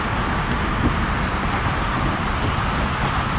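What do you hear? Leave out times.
Wind rushing over the action camera's microphone, a steady low rumble, with a few faint knocks.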